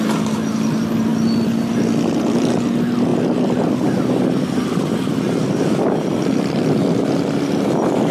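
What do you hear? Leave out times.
Engines of a column of motorcycles riding past, running together with a steady hum underneath and a few revs swelling up.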